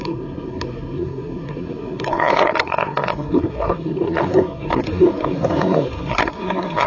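Yamaha WaveRunner personal watercraft engine running at low speed with a steady hum. About two seconds in, a louder rushing noise with sharp crackles and clicks joins it.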